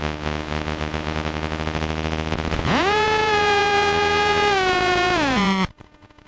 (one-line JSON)
{"title": "Vilnius, Lithuania, electromagnetic listenings: trolleys", "date": "2020-12-03 15:45:00", "description": "standing at the street with Soma Ether electromagnetic listening device. Trolleys passing by...", "latitude": "54.67", "longitude": "25.28", "altitude": "140", "timezone": "Europe/Vilnius"}